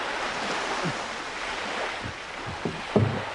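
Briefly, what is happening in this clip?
Lagoon water sloshing around a person in the shallows, with surges of wash and several short splashes.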